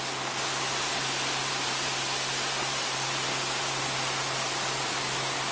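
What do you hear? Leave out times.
Steady rush of churning wake water behind a moving boat, with the boat's engine droning underneath at a constant pitch.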